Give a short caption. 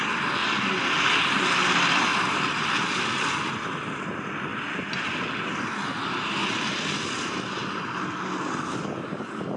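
Claas Jaguar 870 forage harvester at work chopping grass silage: a steady machine drone of engine and chopping cylinder with a thin high whine, mixed with the tractor hauling the trailer alongside.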